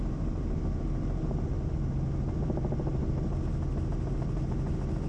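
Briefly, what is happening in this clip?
Helicopter in flight, heard from inside the cabin: a steady, loud drone of engine and rotor with a constant low hum.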